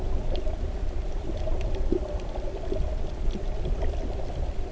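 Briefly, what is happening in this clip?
Underwater sound picked up by a GoPro in its waterproof housing: a steady muffled water drone with scattered faint clicks.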